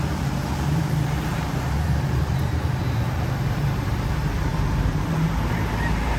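Steady road traffic noise from cars passing on the street, a continuous low engine hum with tyre noise over it.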